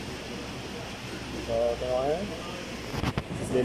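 A man's voice speaking briefly twice over a steady background hiss, with a few quick clicks near the end as the burger's foam takeaway box and plastic bag are handled while the top bun is lifted off.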